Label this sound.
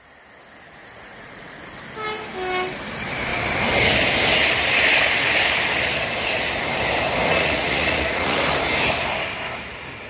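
train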